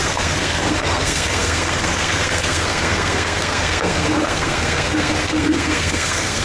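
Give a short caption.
Fish pieces coated in masala sizzling steadily as they deep-fry in hot oil in a metal kadhai.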